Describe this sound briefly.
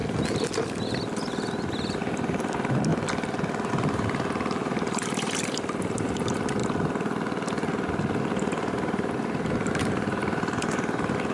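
An engine running steadily, a constant hum of several held tones at an even level.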